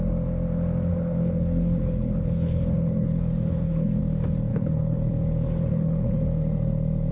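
2001 Mercury 2.5 hp two-stroke outboard motor running steadily at a constant speed, pushing a small boat across a lake. The sound cuts off suddenly near the end.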